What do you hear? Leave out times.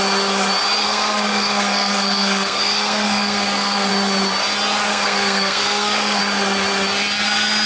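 Electric random orbital sander running steadily against a carved wooden ball, a motor hum with a high whine over the rasp of the sanding pad. The pitch shifts slightly now and then.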